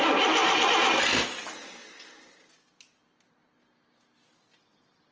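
Continental F245 flathead six with open exhaust firing on the starter: a loud, rapidly pulsing burst of about a second and a half that dies away over the next second, then a single click. It fires but won't stay running, which the owner suspects is poor propane fuel delivery.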